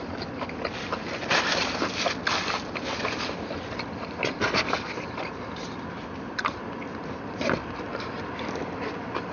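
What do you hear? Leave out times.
Eating sounds of a man biting and chewing breaded fried chicken tenders.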